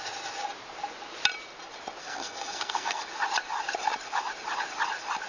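A clump of moss scrubbed around the inside of an aluminium camping pot to scour out stuck-on melted cheese. The rubbing is steady at first, with a single sharp knock about a second in, then turns into quick scrubbing strokes, about four a second, over the second half.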